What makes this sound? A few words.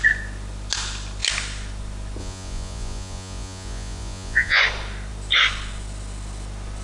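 mouse click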